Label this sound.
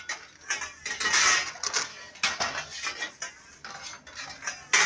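baking tray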